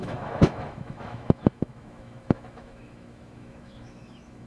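An excavator tearing into a house: a crunching crash of breaking timber and debris, then several sharp knocks and cracks, over the steady hum of its engine.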